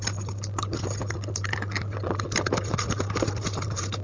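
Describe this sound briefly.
Fingers squelching and mixing a wet mash against a steel plate: dense, crackly, sticky clicks and scrapes that come in busy stretches, over a steady low hum.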